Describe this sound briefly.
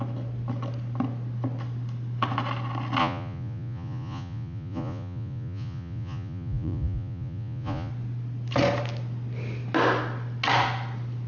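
A cat playing around a cardboard box: scattered light taps and rustles.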